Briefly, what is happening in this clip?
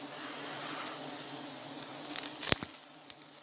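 Swarm of wild honeybees buzzing around their open comb in a steady low hum: the colony is stirred up while it is being smoked for the honey harvest. A few sharp knocks or snaps cut through.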